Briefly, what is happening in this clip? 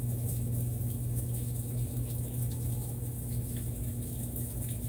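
Top-load washing machine draining: the drain pump hums steadily while waste water pours out.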